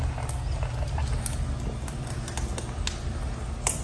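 An Amazon parrot eating at a metal food bowl in its cage: faint, scattered clicks and taps, with a sharper click near the end, over a low steady hum.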